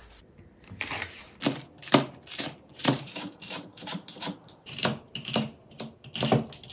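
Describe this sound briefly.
Chef's knife chopping on a cutting board.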